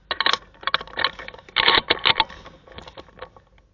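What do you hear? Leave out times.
Airsoft guns firing in repeated short bursts of rapid clicking shots, with a few single shots in between.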